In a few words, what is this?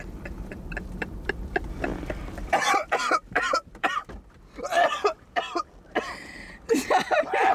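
laughter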